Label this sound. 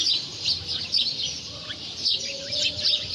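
birds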